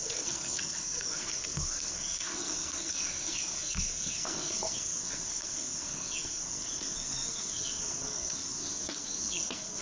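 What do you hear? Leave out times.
Knife chopping the spiky rind off a raw jackfruit held upright on a wooden tree stump, each stroke a sharp knock.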